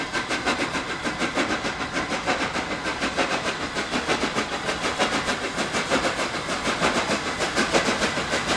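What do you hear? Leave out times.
Steam locomotive 60103 Flying Scotsman, a three-cylinder Gresley A3 Pacific, passing with its exhaust beating rapidly and growing louder.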